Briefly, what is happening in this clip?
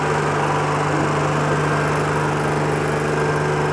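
1993 Honda GL1500A Gold Wing Aspencade's flat-six engine idling steadily.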